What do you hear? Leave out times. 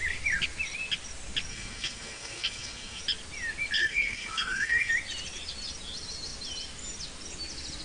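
A busy night chorus of high calls: quick chirps, whistled notes that sweep downward, and long held high tones.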